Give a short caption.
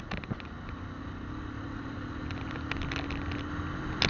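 Motorcycle engine running steadily while riding over a broken, potholed road, with knocks and rattles from the bumps.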